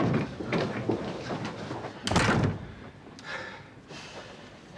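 A wooden hotel-room door slamming shut: one loud bang about two and a half seconds in.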